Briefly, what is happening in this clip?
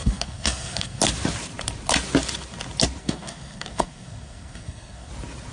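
Thick, fluffy slime being pressed and poked by fingers.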